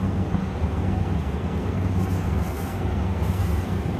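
Steady low machinery hum and rumble, with a faint rustle of handling about halfway through.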